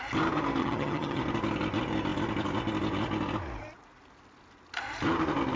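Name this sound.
outboard motor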